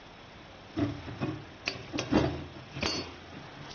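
A hand tube cutter turned around 3/4-inch copper tubing, its cutting wheel working into the pipe. After a quiet first second there are about two seconds of irregular metal clicks and knocks.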